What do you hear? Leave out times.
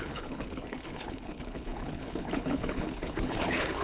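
Mountain bike riding over rough trail: a steady rush of wind and tyre noise, with frame and drivetrain rattling and scattered knocks from the ground.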